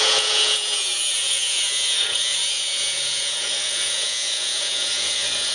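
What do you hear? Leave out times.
Hand-held grinder with a cutting wheel cutting into the steel crimp of a hydraulic hose fitting: a steady, high grinding whine whose pitch sags and recovers a few times as the wheel bites.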